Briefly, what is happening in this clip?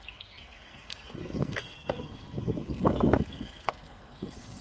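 Road bike rolling along a country lane, heard from a camera on the bike: wind and road noise on the microphone, with birds singing throughout.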